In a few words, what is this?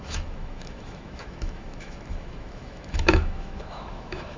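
food handling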